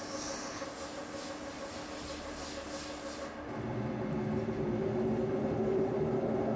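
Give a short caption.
Metal-spinning lathe turning a large metal disc while a long hand-held spinning tool is pressed against it.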